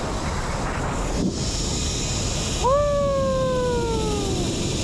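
Steady wind rush on the microphone of a rider flying down a zipline, with one long falling 'whoa' call from the rider about three seconds in.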